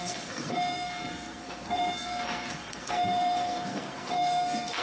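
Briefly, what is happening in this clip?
The legislature's division bell ringing to summon members for a standing vote.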